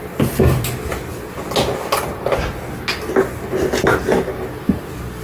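A string of light clicks and knocks, the loudest about half a second in, from handling a carton of soy milk: its plastic screw cap is twisted off and set on the counter, and a plastic measuring cup is picked up.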